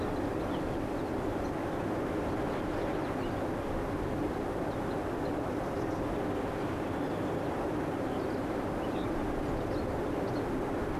Soundscapes > Nature
Seashore atmos 1
Seashore atmosphere, day, exterior recorded in the Therma bay, Ikaria, Greece. Some birds can be heard.
shore, beach, sea, field-recording, faraway, bay, atmos, birds, waves, seashore, ocean